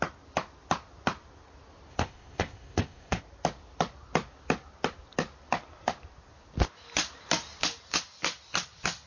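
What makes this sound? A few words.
tablet smashing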